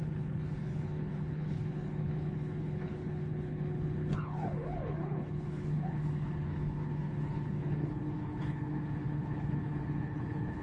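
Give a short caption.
Inside the cabin of an Airbus A319 taxiing: the steady drone of the jet engines at low power, with a low hum and several steady tones that shift in pitch a few times.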